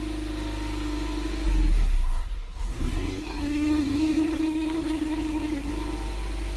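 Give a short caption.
A 2.3L EcoBoost Mustang's turbocharged four-cylinder cold-starting, heard at the tailpipe through the stock exhaust behind a new catted downpipe.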